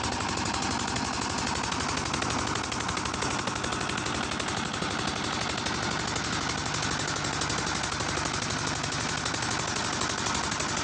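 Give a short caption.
Fishing boat's inboard engine running steadily under way, a fast even pulsing, with wind and water rushing past the hull.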